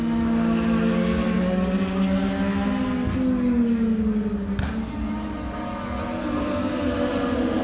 Silverstone Circuit, Towcester, UK - british motorcycle grand prix 2019 ... moto two ... fp1 contd ...
british motorcycle grand prix 2019 ... moto two ... fp1 contd ... some commentary ... lavalier mics clipped to bag ... background noise... the disco from the entertainment area ...
East Midlands, England, UK